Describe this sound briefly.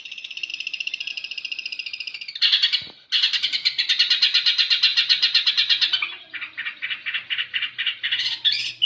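Long-tailed shrike (cendet) singing a loud, harsh, rapid trilled chatter in long phrases broken by short pauses.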